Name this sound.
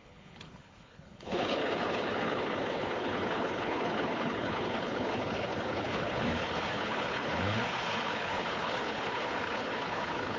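outboard motor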